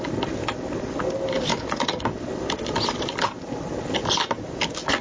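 DeWalt cordless drill-driver run in short bursts, driving screws into the plastic body of a robot mower, with clicks and knocks as the parts are handled.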